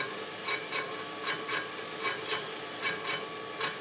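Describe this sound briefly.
Storm Vulcan cylinder-head surfacing mill on auto feed, its spinning cutter taking a pass off the deck of a cast-iron Pontiac 455 cylinder head.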